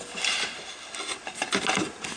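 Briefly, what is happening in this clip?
Paintbrush scrubbing and tapping in a watercolour palette while mixing paint.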